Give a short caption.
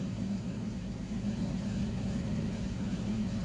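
Circular sawmill running: the engine that drives it holds a steady hum while the large head saw blade spins.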